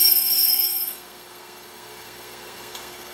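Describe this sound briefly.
Diamond dresser being passed across the spinning wheel of a Central Machinery surface grinder, dressing the wheel sharp and true.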